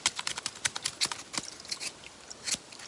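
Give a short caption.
Fallkniven TK2 knife blade shaving thin curls off a stick to make a feather stick.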